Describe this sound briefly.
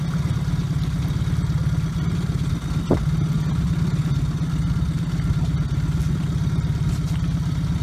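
A small motorboat's engine running steadily at an unchanging pitch, with a few faint clicks.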